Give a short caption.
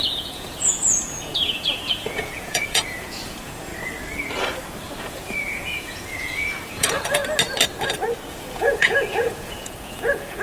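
Birds chirping now and then.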